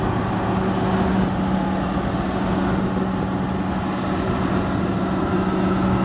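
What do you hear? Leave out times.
Six-cylinder turbo diesel engine of a Hitachi EX330LC excavator running steadily with a strong low hum.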